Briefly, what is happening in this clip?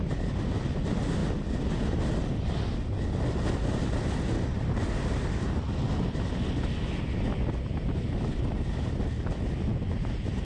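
Steady rumble of a vehicle on the move: engine and road noise, heaviest in the low range, holding an even level throughout.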